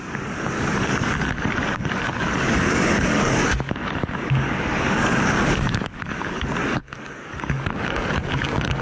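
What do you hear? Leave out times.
Steady roar of rushing water, a dense even noise, broken by a few abrupt cuts where the sound drops out and starts again.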